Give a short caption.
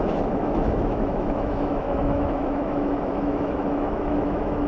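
Engwe Engine Pro e-bike rolling downhill at about 16 mph with its direct-drive hub motor regenerating: a steady hum with a constant tone over tyre and wind noise.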